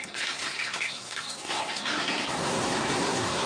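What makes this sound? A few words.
wok sizzling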